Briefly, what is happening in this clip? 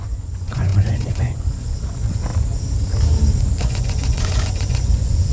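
Field sound of wild Asian elephants moving through scrub along a dirt track: brush and twigs crackling in quick clicks over a steady low rumble, with a steady high-pitched insect drone.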